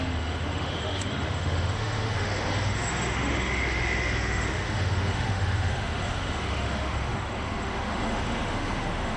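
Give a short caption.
City street traffic: cars and a trolley passing slowly.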